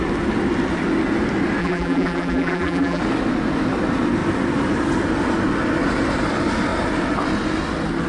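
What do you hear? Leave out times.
Steady outdoor urban background noise.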